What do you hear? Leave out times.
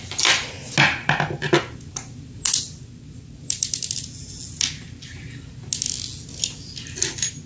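Plastic disposable lighter being pulled apart by hand: scattered small clicks, snaps and scrapes of plastic and metal parts.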